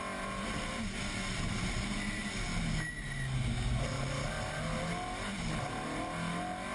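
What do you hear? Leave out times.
Rally car engine at full throttle, revving hard up through the gears and dropping on each gear change and each lift for a corner, so its pitch climbs and falls again and again.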